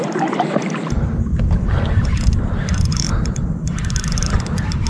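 Small water lapping and splashing close to the microphone, with a steady low wind rumble that comes in about a second in.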